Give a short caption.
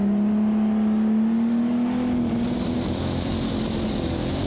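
Alcohol-burning Light Super Stock pulling tractor engine running wide open under load, with a high turbo whistle over it; its pitch wavers.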